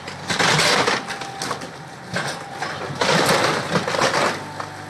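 Wooden wall of an old house cracking and crunching as it is pushed over during demolition, in two loud bursts: one about a second in and a longer one about three and a half seconds in.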